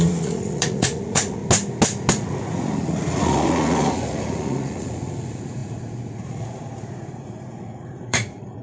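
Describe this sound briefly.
Blacksmith's hand hammer striking a knife blade on the anvil: a single blow.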